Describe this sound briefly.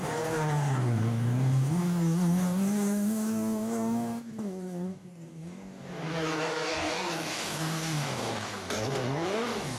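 Rally cars at racing speed, one after another, engines revving hard, the pitch dropping sharply and climbing again as each car brakes, shifts and accelerates through the corners.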